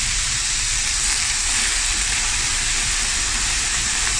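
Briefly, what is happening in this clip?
Raw prawns frying in a little coconut oil in a hot stainless steel pan: a steady, high sizzle.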